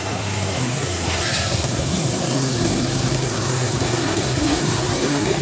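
Street traffic with a motorbike engine running close by: a steady low engine note over a constant wash of street noise.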